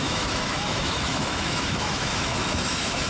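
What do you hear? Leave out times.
Steam traction engines working hard, with a steady hiss of steam.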